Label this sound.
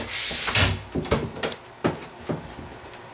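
wax scraper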